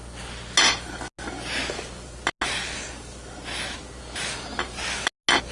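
Small handling knocks at a wooden cutting board: one sharp click about a second in and a few lighter clicks, over a low steady hum.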